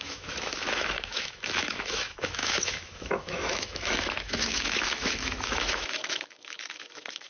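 Hands kneading and squeezing fluffy slime, a dense run of crackles and pops as air is pressed out of it. About six seconds in it turns much quieter, with only sparse soft clicks.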